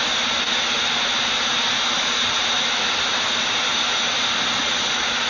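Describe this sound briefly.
Steam escaping from a standing steam locomotive.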